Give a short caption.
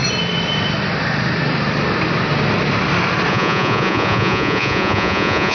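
Steady background rumble with four short, sharp knocks in it.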